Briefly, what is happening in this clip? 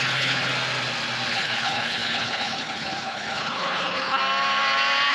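Vintage two-stroke snowmobile engine passing at steady speed and fading away.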